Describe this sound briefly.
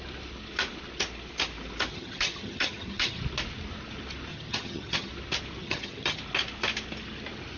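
Machete chopping and splitting a green bamboo pole.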